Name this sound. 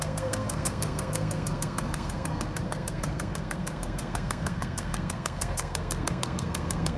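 TIG welder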